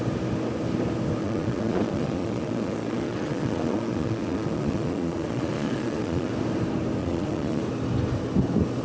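Steady drone of airport ground equipment running beside a parked aircraft, an even mechanical noise with a constant low hum, and a few short knocks near the end.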